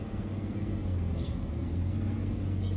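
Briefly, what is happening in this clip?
An engine running steadily at a low, even pitch, with short high bird chirps repeating over it.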